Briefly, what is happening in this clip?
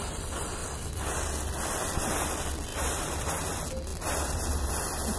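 Row of standing matchsticks burning in a chain reaction, the match heads flaring one after another with a steady hiss, and wind rumbling on the microphone.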